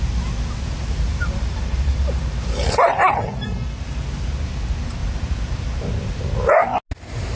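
A dog barks: a quick double bark about two and a half seconds in and one louder bark near the end, over a steady low rumble.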